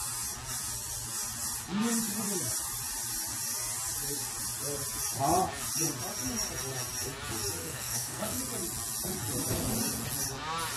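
Handheld rotary grinder with a small grinding stone, running at high speed against the titanium-coated steel lower blade of an electric pruning shear. It is grinding off the edge that has rolled over and chewed on branches.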